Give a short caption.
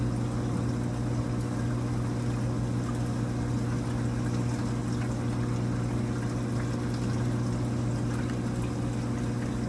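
Aquarium pump humming steadily, with water pouring and trickling as it circulates through the tank.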